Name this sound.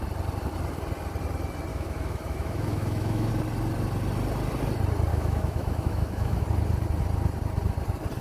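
motorcycle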